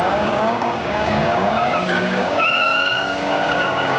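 Drift cars sliding sideways with their rear tyres spinning: engines at high revs, rising early on, with a high, steady tyre squeal joining about two and a half seconds in.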